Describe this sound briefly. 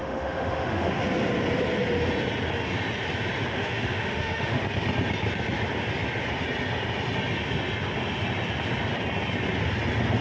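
Express train hauled by a WAP7 electric locomotive passing close by at speed.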